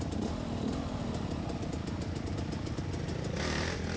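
KTM 250 EXC two-stroke dirt bike engine running at low revs on a rough trail, with a steady rattle of clicks and knocks from the bike. The revs rise near the end.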